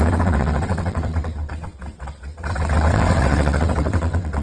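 V8 engine with open exhaust headers running loud and rough, its rumble sagging unevenly about two seconds in and then picking back up. The owner thinks the timing may be a little off, as it is backfiring through a carburetor.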